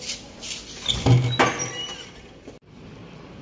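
A wooden door being opened: a bump and a latch click about a second in, followed by a few short high squeaks.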